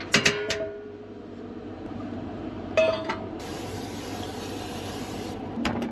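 A few sharp metal knocks as a frying pan is set on the gas stove's grate. Then aerosol cooking spray hisses into the pan for about two seconds. Near the end comes the click of a fridge door latch.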